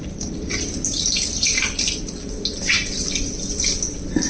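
Boiled bathua greens squeezed by hand, their water dripping and trickling back into a stainless steel pan in faint, irregular drips and squishes.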